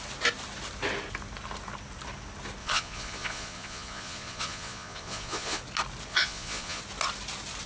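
Stirring Chinese cabbage into a metal pot: a utensil clicks and knocks against the pot, with leaves rustling. The knocks are scattered, with the three loudest close together a little past the middle.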